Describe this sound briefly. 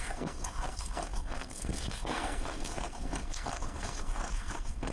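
Close-miked crunching of crumbly purple frozen ice as it is bitten and chewed: a dense, continuous run of crisp cracks and crackles.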